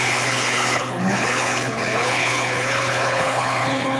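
Turbocharged 13B rotary engine in a Nissan 180SX revving hard during a burnout, its pitch rising and falling again and again, over the screech and hiss of spinning rear tyres.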